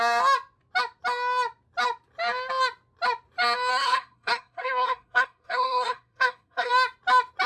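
Handheld Canada goose call blown in a quick run of about twenty honks, short clucking notes mixed with longer drawn-out ones, imitating a Canada goose's jump moan.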